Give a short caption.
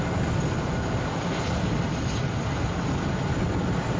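Tank engines running in a parade column.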